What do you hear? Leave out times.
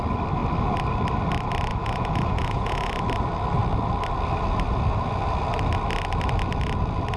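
Wind rushing and buffeting over the microphone of a moving ride, with a low road rumble and a steady hum underneath; brief crackles from the wind come and go.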